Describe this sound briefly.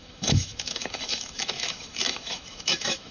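Hoe chopping into garden soil.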